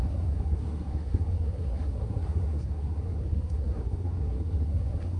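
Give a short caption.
Wind buffeting the microphone, a steady low rumble.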